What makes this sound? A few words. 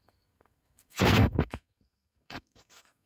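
footsteps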